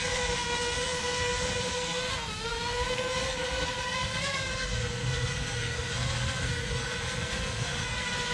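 Feima Robotics J.ME quadcopter drone hovering: a steady whining hum from its motors and propellers. The pitch dips briefly about two and a half seconds in and wavers again a couple of seconds later as the motors adjust.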